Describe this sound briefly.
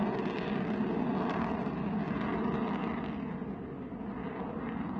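Avro Vulcan bomber's four Rolls-Royce Olympus jet engines on a display pass: a loud jet rumble whose pitch falls as the aircraft goes over. It dips.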